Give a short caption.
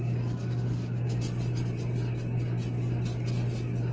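Light, scratchy brush strokes of painting on a mask, coming and going, over a steady low hum.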